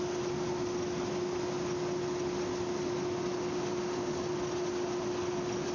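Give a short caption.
BR Class 37 diesel-electric locomotive heard from its cab while under way: steady engine and running noise with a strong, steady tone over it.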